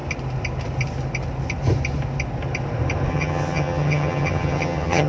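Car turn-signal indicator ticking evenly, about three clicks a second, over the steady low hum of the car in motion heard from inside the cabin; the ticking stops about five seconds in. Two faint knocks come about two seconds in and again near the end.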